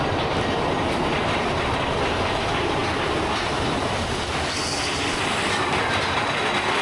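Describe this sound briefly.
Big Thunder Mountain Railroad's mine-train roller coaster running on its steel track, heard from the last car: a steady rumble and clatter of the wheels.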